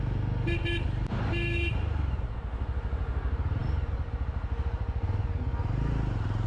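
Yezdi motorcycle engine running under the rider, with a vehicle horn about a second in: two short toots, then a longer blast.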